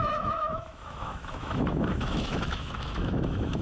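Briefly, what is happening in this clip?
Wind rushing over the microphone of a mountain bike descending a trail at speed, with rattling and tyre noise throughout.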